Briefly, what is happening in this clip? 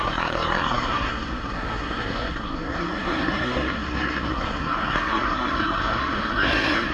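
Off-road dirt bike engines running and revving as the bikes climb a rough trail.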